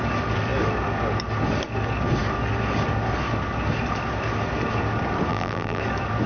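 Steady low drone of a ship's engine and machinery, with a couple of faint clicks about one to one and a half seconds in.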